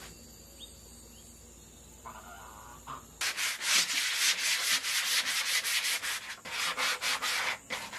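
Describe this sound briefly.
Sandpaper rubbed by hand over a rough wooden board in rapid back-and-forth strokes.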